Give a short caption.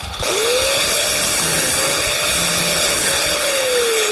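Angle grinder grinding through tack welds along the edge of a sheet-metal panel, throwing sparks; the motor runs steadily with slight dips under load.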